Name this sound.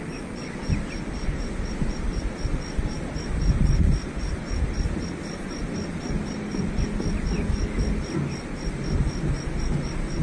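insect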